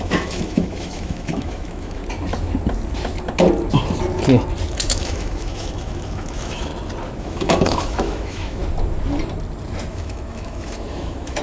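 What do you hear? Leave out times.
Scattered metal clicks, clinks and knocks as parts and fittings of a stainless-steel dough sheeting machine are handled and adjusted by hand; the machine itself is not running.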